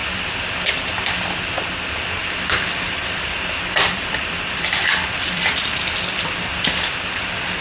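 A foil trading-card pack being torn open and its cards handled: scattered short crinkles and sharp little clicks, the loudest about three and a half seconds in.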